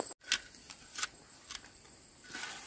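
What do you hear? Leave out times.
A shovel blade chopping and scraping into dry, weedy soil in irregular strokes.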